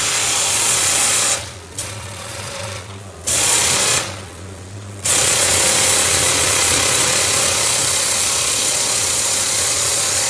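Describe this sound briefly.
Heavy-duty mattress flanging machine's high-speed double-needle Pegasus sewing head running at speed as a thick mattress panel is fed through, as a steady whir.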